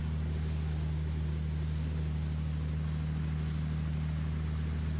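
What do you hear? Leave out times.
Sightseeing boat's engine running at a steady cruise, a loud low drone that holds even, under a constant hiss of rushing water.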